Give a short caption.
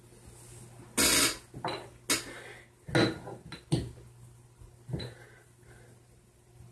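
Small hard objects being handled and set down: a string of irregular clicks and knocks with a few short scrapes.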